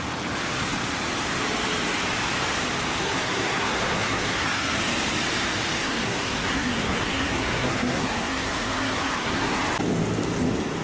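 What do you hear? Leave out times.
Heavy rain pouring onto a flooded street, a steady hiss.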